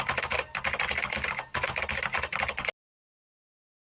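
Rapid computer-keyboard typing, a quick run of clicking keystrokes. It comes in two runs with a brief pause in between and stops abruptly about three seconds in.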